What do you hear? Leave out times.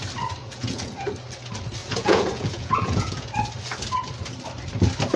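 Seven-week-old Labrador retriever puppies playing: scattered short, high squeaks and yips among frequent clicks and knocks of paws and toys on a tiled floor.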